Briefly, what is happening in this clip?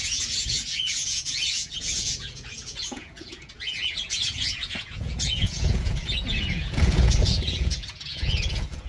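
A flock of budgerigars chattering with continuous rapid chirps, along with wing flapping in the cages.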